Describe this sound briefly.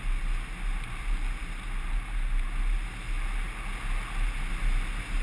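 Wind rushing over the onboard camera of a Kyosho Stratus 2000 RC motor glider gliding with its electric motor off and the folding propeller folded back: a steady airflow noise that swells and eases a little, with no motor sound.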